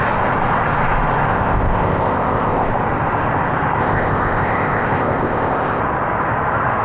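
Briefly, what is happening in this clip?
Road traffic passing: the tyre and engine noise of a car fades as it drives off.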